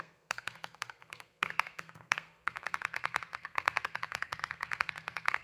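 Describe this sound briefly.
Typing on a Dareu A87PRO LCD mechanical keyboard with Snow switches and foam sound-dampening: a few scattered keystrokes.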